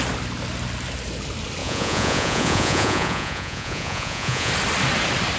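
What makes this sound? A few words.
waves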